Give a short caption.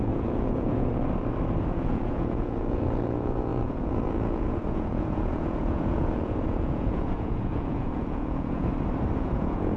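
Suzuki DRZ400 supermoto's single-cylinder engine running steadily at road speed, with heavy wind rush on the microphone.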